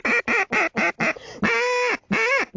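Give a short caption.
Duck call blown by mouth in a comeback call: a fast, hard run of short quacks.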